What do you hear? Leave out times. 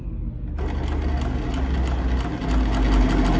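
Consew 227R-2 walking-foot cylinder-bed sewing machine stitching through layered fabric, its needle and feed clicking rapidly and evenly over a low motor hum.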